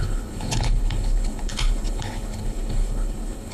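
Thin masking tape being handled and pressed along the edge of a plastic model's fin by hand: faint crinkling with a few sharp little clicks.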